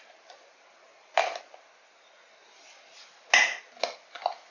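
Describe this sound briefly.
Plastic cooking-oil bottle being worked open by hand: a series of sharp plastic clicks and cracks at its neck.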